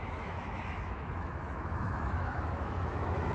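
Low, steady motor-vehicle rumble with a noisy hiss, growing gradually louder.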